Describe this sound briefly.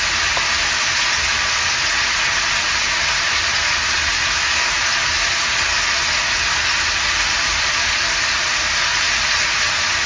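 Bacon-wrapped mini sausages sizzling steadily in a pan as they cook.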